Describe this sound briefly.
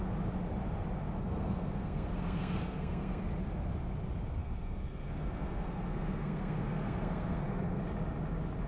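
Steady road and traffic noise from a car driving through town, a low continuous rumble.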